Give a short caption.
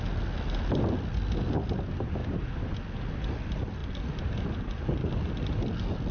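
Wind rushing over a GoPro's microphone on a moving road bike, mixed with road and tyre noise, steady throughout.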